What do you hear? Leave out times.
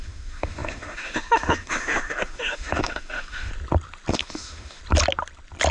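Seawater sloshing and gurgling against a microphone held at the water's surface.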